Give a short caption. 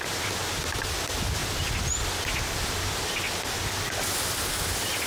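Open-air countryside ambience.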